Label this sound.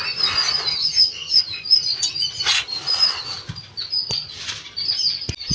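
bird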